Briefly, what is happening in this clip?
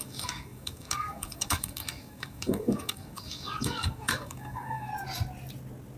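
Small metal parts clicking and clinking as a bolt, nut and washer are handled and clamped in steel pliers: irregular light clicks and taps.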